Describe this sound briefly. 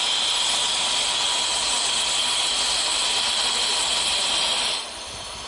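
Steady hiss of a TIG (argon) welding arc.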